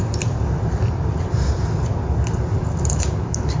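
Small parts of a Watts 009 backflow preventer's relief-valve diaphragm assembly being handled by hand as the nut is taken off its threaded stem. There are faint scrapes and a few light metallic clicks, more of them in the second half, over a steady low hum.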